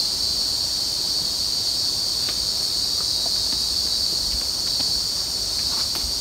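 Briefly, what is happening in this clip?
A steady, high-pitched chorus of insects.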